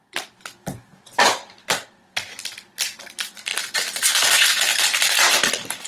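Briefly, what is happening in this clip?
Trading cards and their wrapper being handled: a few light clicks and rustles.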